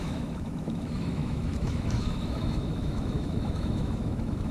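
Steady wind rumble on the microphone of a small open skiff on choppy water, with a faint high steady tone running underneath.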